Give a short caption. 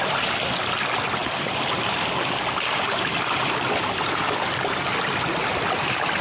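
Shallow spring-fed brook running over gravel and fallen branches: a steady babble of water with many brief little splashes.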